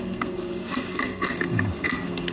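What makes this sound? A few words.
pouring liquid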